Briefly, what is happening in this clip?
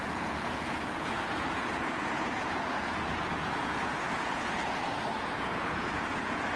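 Airbus A330-343's Rolls-Royce Trent 700 turbofans at takeoff thrust: loud, steady jet engine noise as the airliner rolls, lifts off and climbs.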